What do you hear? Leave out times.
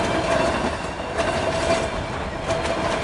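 Empty freight train's hopper and gondola wagons rolling past at close range, wheels clicking over rail joints in a steady rhythm, with an on-and-off high wheel squeal.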